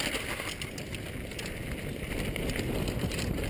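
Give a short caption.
Downhill mountain bike descending a dirt singletrack: its tyres rumble, wind buffets the microphone, and frequent small clicks and rattles come from the bike over bumps.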